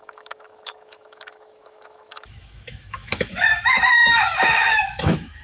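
A rooster crowing once, a single call of about two seconds starting around three seconds in. Before it there are only a few faint clicks.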